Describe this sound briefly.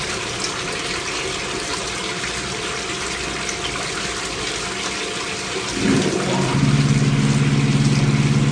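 Dirty liquid pouring and splashing from the inlet nozzles into the tank of a CMAFU-2 self-advancing paper filter, over a steady low machine hum.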